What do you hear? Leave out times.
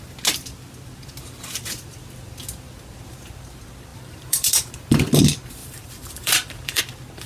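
Packing tape and plastic wrapping being worked loose by hand: scattered short crackles and snaps.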